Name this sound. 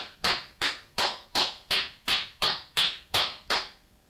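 clapping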